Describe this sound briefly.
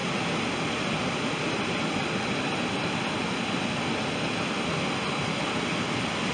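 Water pouring over a low concrete spillway dam and churning in the pool below it.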